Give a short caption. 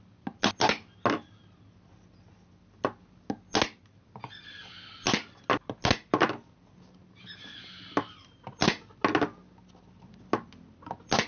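A pneumatic brad nailer fires single sharp shots at irregular intervals, driving brads into a pine box.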